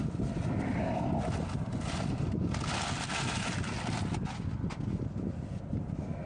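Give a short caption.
Road traffic going by with a steady low rumble.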